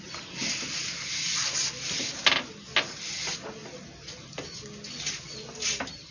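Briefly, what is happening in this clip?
Rolling pin pressed and rolled over donut dough on a floured board: soft rubbing and scraping, with a few sharp knocks.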